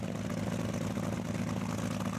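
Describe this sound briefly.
Messerschmitt Bf-109's V12 aero engine running steadily on the ground, propeller turning.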